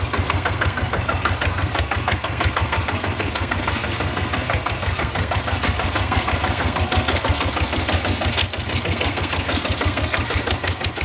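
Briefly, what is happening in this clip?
Kubota single-cylinder diesel engine of a two-wheel walking tractor running steadily with a rapid, even chug.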